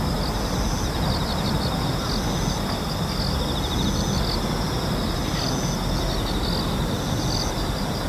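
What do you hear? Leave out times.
Evening insect chorus.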